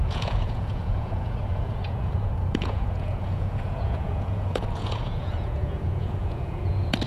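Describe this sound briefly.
Baseball popping into a catcher's mitt.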